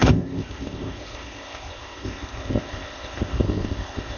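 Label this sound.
car door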